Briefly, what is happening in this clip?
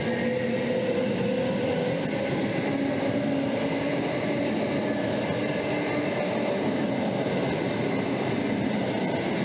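EP2D electric multiple unit passing at close range: wheels running over the rails, with a traction-motor whine that glides slowly in pitch.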